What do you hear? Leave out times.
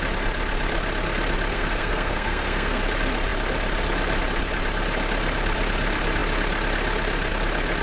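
Recovery tow truck's engine idling steadily.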